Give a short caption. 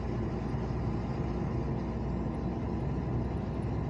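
A vehicle's engine and tyre noise while driving on asphalt, heard from inside the vehicle. The engine note holds steady.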